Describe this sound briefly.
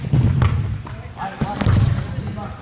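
Soccer balls being kicked and passed on indoor artificial turf: several sharp thuds at uneven intervals in a large hard-walled hall, with children's voices in the background.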